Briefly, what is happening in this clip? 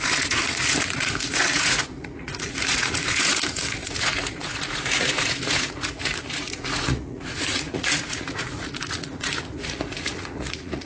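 Baking paper crinkling and rustling as hands fold it around a block of homemade butter.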